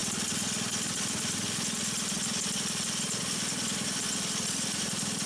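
Small engine of a motorized rail rider running steadily under way on the track, over a constant hiss of wind and wheel noise.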